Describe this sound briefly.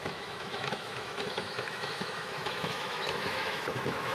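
Ride noise on a moving chairlift.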